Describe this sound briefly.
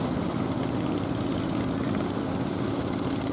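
Surf breaking and wind on the microphone.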